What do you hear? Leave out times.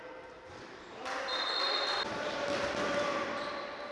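Indoor handball game sounds echoing in a large sports hall: the ball bouncing on the court and players calling out.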